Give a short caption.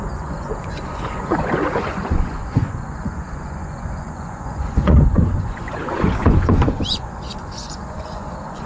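Kayak paddle strokes dipping and splashing in river water at an uneven pace, a few strokes much louder than the rest.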